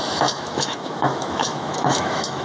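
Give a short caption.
Steel spoon stirring gram flour and oil in a glass bowl, clinking against the glass in about ten irregular taps, with soft scraping of the flour between them.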